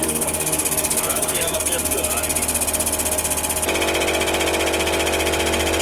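Hydraulic press pump and motor running with a steady hum as the ram squeezes a wet sponge, the tone shifting and getting fuller about four seconds in as the press works harder.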